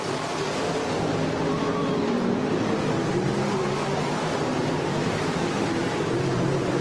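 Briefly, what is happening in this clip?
IMCA Modified dirt-track race cars' V8 engines running around the oval, several engines at once making a loud, steady, overlapping drone with no break.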